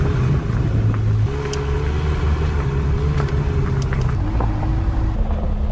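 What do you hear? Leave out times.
SsangYong Rexton SUV driving slowly on a dirt forest track: steady engine hum with tyre and road noise and some wind on the microphone.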